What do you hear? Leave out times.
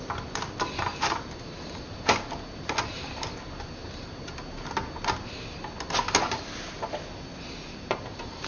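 Scissors snipping through rigid LED strip boards: a run of irregular sharp clicks and crunches.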